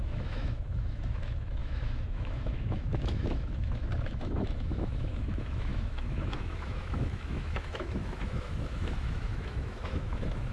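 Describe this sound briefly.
Wind buffeting the microphone with a steady low rumble, over a dense, irregular rattle of knocks and clicks from a mountain bike riding over rough trail.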